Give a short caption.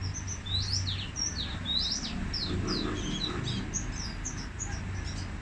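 White-eye singing in its cage.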